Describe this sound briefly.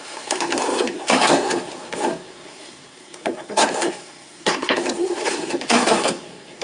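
Inkjet printer feeding paper and printing.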